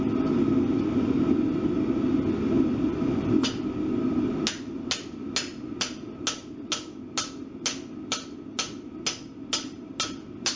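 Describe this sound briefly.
Hand hammer striking hot steel on an anvil.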